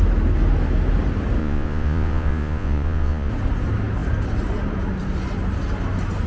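City street ambience: a steady low rumble of traffic that slowly fades.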